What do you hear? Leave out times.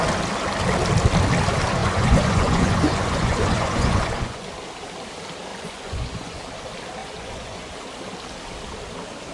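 Running water of a mountain stream, a steady rushing.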